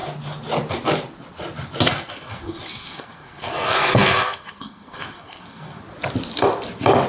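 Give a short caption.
Kitchen knife sawing through the baked crust of a meat kutab on a clay plate: a run of small crackles and scrapes.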